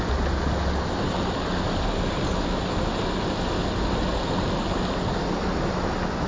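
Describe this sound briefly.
Steady rushing, splashing water with a faint steady hum underneath.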